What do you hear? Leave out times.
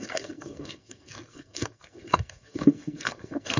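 Wet mangrove mud crackling and squelching.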